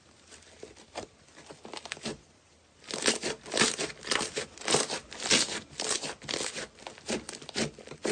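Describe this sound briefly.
Crunchy slime being pressed and squeezed by hand, crackling and popping in dense runs of sharp clicks.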